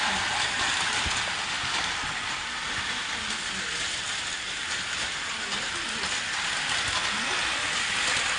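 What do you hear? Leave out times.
Tyco US-1 electric slot trucks running on the plastic track: a steady whirring rattle from the small motors and gear drives.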